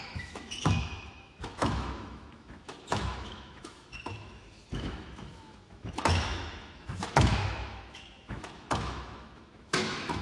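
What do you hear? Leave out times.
A squash rally.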